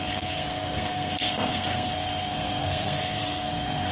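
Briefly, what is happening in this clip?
A metal utensil stirring noodle soup in an aluminium saucepan, with scattered clinks and scrapes against the pot.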